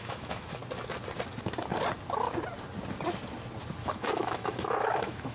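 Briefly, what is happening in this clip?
Chihuahua puppies playing.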